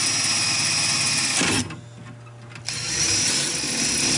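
Cordless drill running a bit through pilot holes in a sheet-steel electrical panel cover, enlarging them to 3/16 inch: a steady whir that stops for about a second partway through, then starts again.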